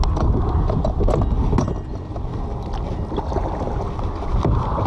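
Wind rumbling on the microphone aboard a fishing kayak, heaviest in the first two seconds, with four sharp knocks as the paddle and gear are handled on the boat, the loudest in the second second.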